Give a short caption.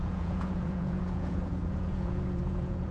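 A boat's engine running steadily at constant revs, with water washing past the hull.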